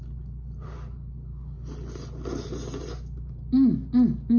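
A woman slurping a mouthful of spicy instant noodles, a hissing suck of air for about a second. From about three and a half seconds in comes a quick run of six short hummed "mm" sounds with her mouth full, each dropping in pitch.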